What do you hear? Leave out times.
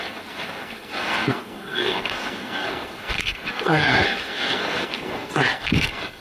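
A man breathing hard and groaning with effort while crawling through a tight sandy cave passage.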